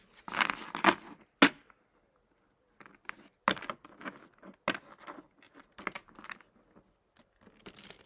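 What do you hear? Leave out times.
A tarot deck being shuffled by hand: irregular bursts of rustling and sharp clicks as the cards slide and slap together. The deck is stiff and hard to shuffle.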